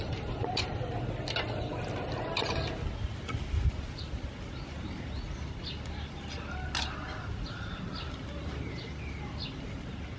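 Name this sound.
scallop shells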